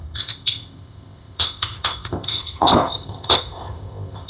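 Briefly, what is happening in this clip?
Metal measuring spoon clinking and tapping against a glass jar as minced garlic is scooped out: a scattered series of light clicks and clinks.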